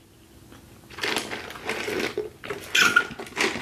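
Wet mouth sounds of drinking water: water slurped through a straw and swished around the mouth to work loose food caught in braces, in three or four noisy bursts starting about a second in.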